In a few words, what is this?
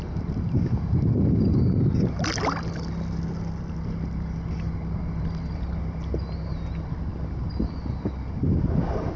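water lapping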